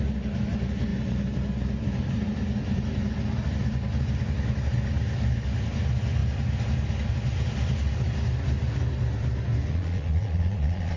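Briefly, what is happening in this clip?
GMC pickup truck's engine idling steadily, a deep rumble with a quick even pulse.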